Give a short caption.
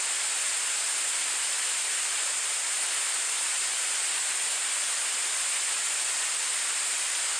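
Staged-combustion liquid rocket engine firing steadily on a test stand, in its steady-state burn: an even, unbroken rushing noise, heavy in the highs and with almost no bass, holding the same level throughout.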